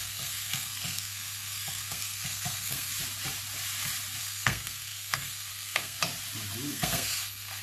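Minced beef and onion frying in a pan, with a steady sizzle as a wooden spatula stirs and breaks up the mince. A few sharp knocks of the spatula on the pan come in the second half. The sizzle drops near the end as the pan is lifted off the flame and tossed.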